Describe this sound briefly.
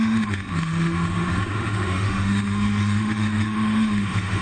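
Rally car engine running hard.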